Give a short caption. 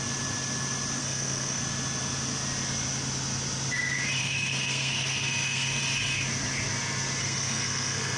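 Hurco VMX42T vertical machining center running: a steady hum under a high, constant whine.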